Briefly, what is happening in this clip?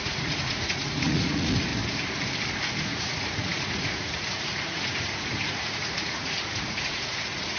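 Heavy rain pouring steadily.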